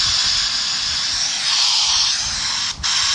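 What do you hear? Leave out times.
FM radio static from the itel it5026 keypad phone's loudspeaker.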